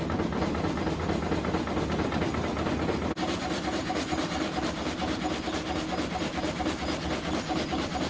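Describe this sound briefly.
Bolinders vertical frame saw running and sawing through a log, its blade frame stroking up and down with a steady, fast, rhythmic clatter.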